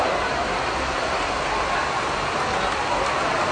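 Engines of heavy military trucks running steadily as they roll slowly past, over the chatter of a street crowd.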